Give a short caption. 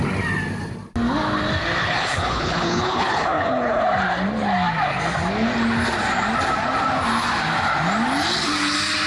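A drift car's engine revving hard, with tyres skidding.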